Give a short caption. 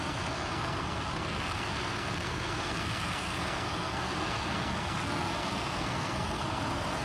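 Aerojet Rocketdyne RS-25 liquid hydrogen–liquid oxygen rocket engine firing on a test stand during a full-duration hot-fire test: a steady, loud roar.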